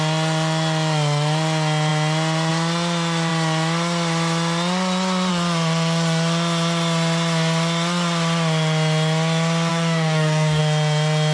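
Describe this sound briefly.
Stihl MS 660 two-stroke chainsaw running at full throttle while bucking a log, its engine note held high and steady under load.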